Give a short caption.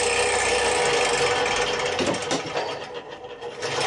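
Scroll saw running with its blade cutting through a thick poplar spoon blank, a steady machine sound.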